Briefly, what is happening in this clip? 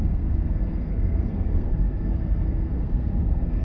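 Airliner cabin noise while taxiing.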